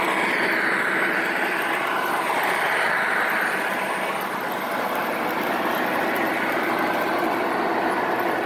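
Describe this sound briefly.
O-scale model train of three MTH Premier GE AC6000 diesel locomotives running on three-rail track: the locomotives' onboard diesel engine sound and the wheels rolling on the rails.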